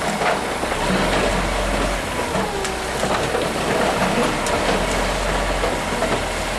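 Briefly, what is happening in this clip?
Diesel front loader working, its engine note rising and falling several times as it works the hydraulic arm to tip coal into a steam tank locomotive's bunker, with a few clatters of coal.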